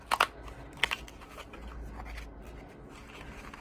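A cardboard advent calendar door being pulled open and a tea bag taken out: a handful of sharp snaps and tearing sounds in the first second or so, then faint paper rustling.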